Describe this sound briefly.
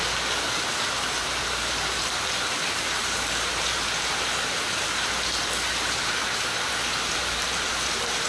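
Steady rain falling onto marina water and docks, an even hiss with a few single drips standing out, picked up by a phone's built-in microphone.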